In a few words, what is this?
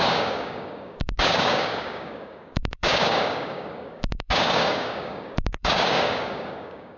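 rifle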